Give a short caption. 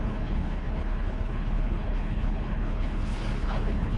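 Steady low rumble of busy street traffic heard from the upper deck of a Hong Kong double-decker tram standing at a junction, with a faint steady hum.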